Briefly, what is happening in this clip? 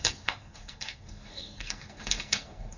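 Football trading cards being handled and slid into the plastic sleeve pockets of a card binder: irregular light clicks and rustles of card and plastic.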